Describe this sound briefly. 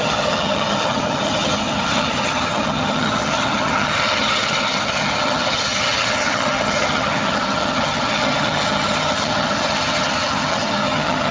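Claas Jaguar 970 forage harvester chopping maize: its MAN V8 engine and chopper running steadily under load, loud with a steady whine, mixed with the tractor running alongside.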